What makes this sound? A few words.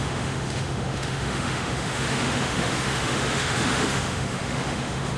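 waves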